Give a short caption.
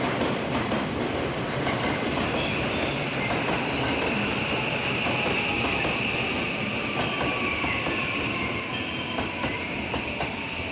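An electric commuter train moving through the platform.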